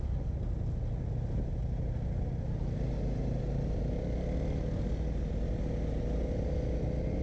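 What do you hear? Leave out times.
Honda CRF250L's single-cylinder four-stroke engine running steadily while riding at trail speed, with a dense low rumble on the helmet-mounted camera's microphone.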